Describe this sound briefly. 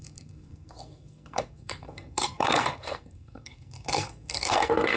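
Hook-and-loop (velcro) pads ripping as the halves of a plastic toy fruit are pulled apart, several separate rasping tears with plastic clicks and handling between them.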